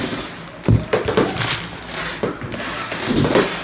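Handling noise from unboxed accessories being set out on a table: rustling of plastic packaging with a sharp knock about a second in and a few lighter knocks after.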